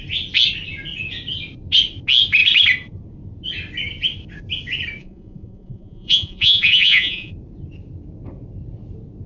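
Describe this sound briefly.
Red-whiskered bulbul singing.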